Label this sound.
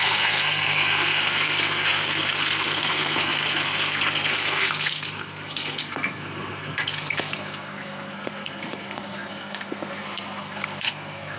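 water tap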